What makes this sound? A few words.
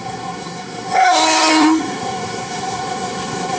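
train horn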